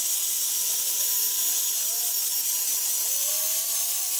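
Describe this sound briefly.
Electric rotary buffer with a wool pad running over boat gel coat with cutting compound: a steady whirring hiss.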